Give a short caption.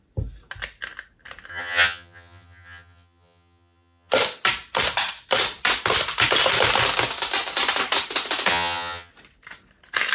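LEGO Technic rubber-band blowback pistol: a few scattered plastic clicks.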